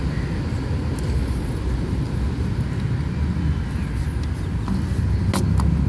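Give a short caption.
A steady low outdoor rumble.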